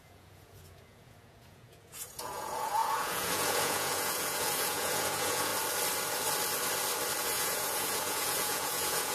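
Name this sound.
belt grinder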